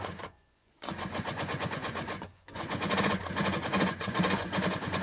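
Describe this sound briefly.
Hightex 7138 industrial compound-feed walking foot sewing machine, driven by its servo motor, stitching through thick layers of denim in a series of runs with short stops between them, each run a rapid stitch-by-stitch ticking. It sews over the six- and eight-layer seam lumps with no trouble.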